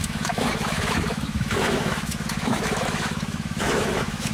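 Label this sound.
water splashing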